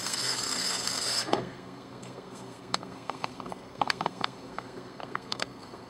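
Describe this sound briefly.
Small hobby servo motors moving under joystick control: short whirs and clicks of the gear trains.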